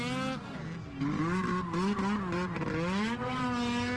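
Snowmobile engine running at high revs as the sled skims across open water. Its pitch dips about a second in and again near three seconds, then climbs back each time.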